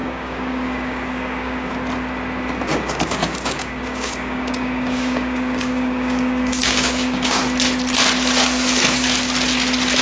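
Clear plastic shrink-wrap on a cardboard box being picked at, with scattered clicks and scratches. It is then torn and peeled away from about two-thirds of the way in, crackling and crinkling loudly. A steady low hum sits under it all.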